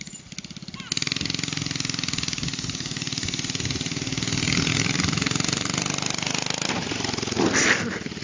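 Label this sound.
go-kart engine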